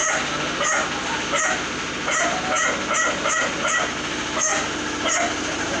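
Dog barking repeatedly in short barks, about two a second.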